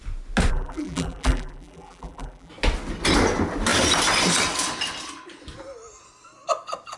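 Banging and crashing in a kitchen: a couple of sharp slams, then a long clattering crash. Near the end comes a quick run of glassy clinks as a refrigerator door is yanked open and the bottles on its shelves rattle.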